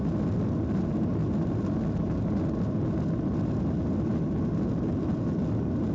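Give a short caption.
Jet airliner's turbofan engines at takeoff power, heard from a cabin window seat over the wing during the takeoff roll: a loud, steady, low roar with a faint steady whine above it.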